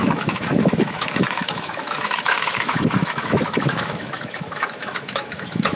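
Sandstorm wind blowing against the microphone: an uneven hiss broken by short gusts and buffets.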